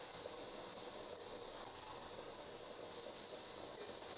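Potatoes, taro and mushrooms in spice paste sizzling in a metal kadai as they are fried down (kosha) with a little water: a steady, high-pitched hiss, with a light tap of the spatula on the pan near the end.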